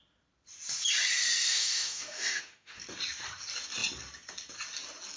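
A long yellow latex twisting balloon being blown up by mouth to about half its length: one hard breath rushes into it for about two seconds and stops abruptly. After that come the quieter rubbery squeaks and rubbing of the inflated balloon being handled.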